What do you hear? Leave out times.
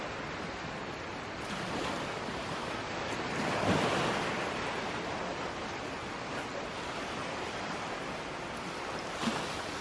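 Small waves washing and breaking on the beach, with wind buffeting the microphone.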